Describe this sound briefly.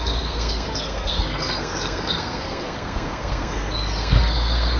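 Outdoor ambience of songbirds singing in short high chirps and trills over a low steady rumble.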